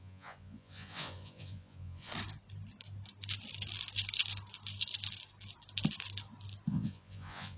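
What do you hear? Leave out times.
Glass marbles clinking and rattling together in a hand, in bursts of quick high clicks.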